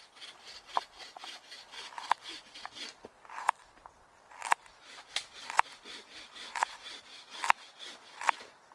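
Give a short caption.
Small knife cutting raw potatoes and carrot on a wooden log-slice chopping board.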